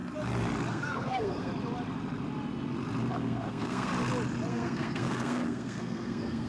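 A car engine running steadily, with people talking over it.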